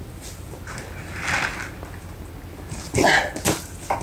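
A grappling hook on a rope being thrown up into a tree: a soft whoosh about a second in, then near the end a short grunt-like breath and a sharp knock as the hook lands among the branches.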